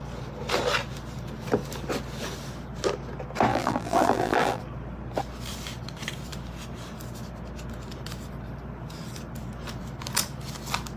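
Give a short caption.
Packaging being handled and opened: irregular crinkling, rustling and tearing sounds, some sharper and louder than others.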